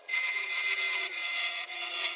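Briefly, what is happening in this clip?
A parting tool cutting into a spinning purpleheart and maple blank on a wood lathe, making a dry, hissing scrape.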